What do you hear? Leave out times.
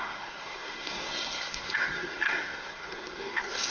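Young male wild turkeys (jakes) gobbling at close range.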